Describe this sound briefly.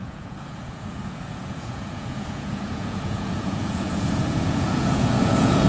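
A train led by an electric locomotive approaching along the track.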